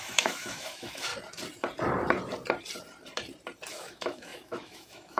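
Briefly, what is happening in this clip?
A wooden spoon stirs and scrapes a frying tomato-onion masala in a pressure cooker, with sizzling.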